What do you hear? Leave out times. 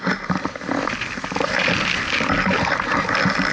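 Enduro dirt bike engine idling.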